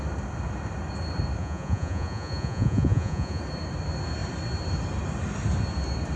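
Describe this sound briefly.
Freight cars of a CN freight train rolling past: the steady low rumble and clatter of steel wheels on the rails.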